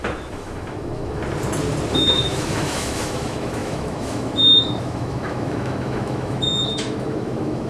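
Elevator car rising, with a steady low hum and four short high beeps about two seconds apart.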